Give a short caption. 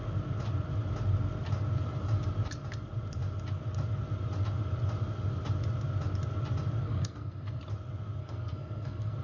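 Small metal clicks and clinks from a spanner, nuts and pins being worked on the linkage of a miniature steam locomotive's hand pump.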